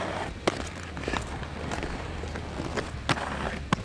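Aggressive inline skates rolling on concrete, with several sharp clacks of skates hitting the rail or the ground, the first about two-thirds of a second in and two more close together near the end.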